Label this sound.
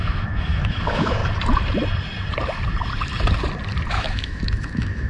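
fish splashing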